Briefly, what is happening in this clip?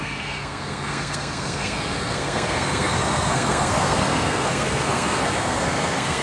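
Ocean surf on a sandy beach.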